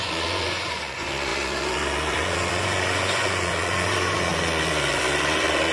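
Sonalika 750 tractor's turbocharged diesel engine running steadily under load as it pulls a disc harrow through wet soil, with a brief dip in level about half a second in.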